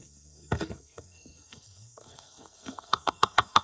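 A small plastic cup knocked against a plastic canning funnel to empty out cut tomatoes: one knock about a second in, then a quick run of about six sharp taps near the end.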